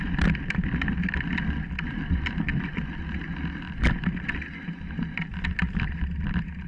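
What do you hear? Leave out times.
Mountain bike descending fast over a rough dirt and stone trail, heard through a camera mounted on the bike: a steady rumble of tyres and frame vibration with wind, broken by frequent rattles and sharp knocks as the bike hits bumps.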